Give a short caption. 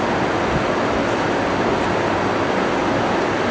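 Steady, even hiss of background noise that does not change.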